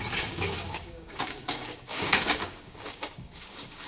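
A shovel and trowel scraping through a pile of concrete mix on a metal mixing sheet: several short gritty scraping strokes, the loudest about two seconds in.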